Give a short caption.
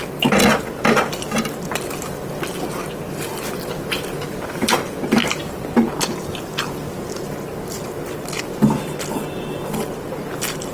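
A man chewing a big hand-fed mouthful of spicy black bean noodles mixed with mutton biryani, with faint, irregular wet chewing and mouth sounds.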